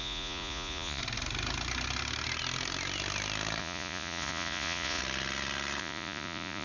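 Diesel tractor engine running steadily, its sound changing abruptly about a second in and its note shifting slowly in pitch through the middle. A thin high whistle sounds over it during the first second.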